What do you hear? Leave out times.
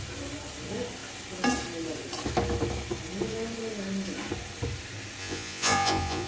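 Perforated metal ladle stirring frying potatoes, peas and spinach in a metal kadai.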